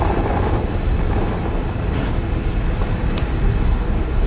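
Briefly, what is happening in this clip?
Wind buffeting a handlebar camera's microphone as a bicycle rolls over a fresh-snow-covered path, with a steady rush of tyre and riding noise.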